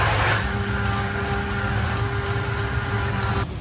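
Immersion blender running in a small aluminium pan of pork-bone ramen soup with spicy miso paste: a steady motor whine over churning liquid. It cuts off about three and a half seconds in.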